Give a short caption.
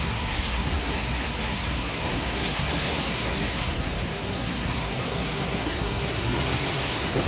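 Steady rushing noise, heaviest in the bass.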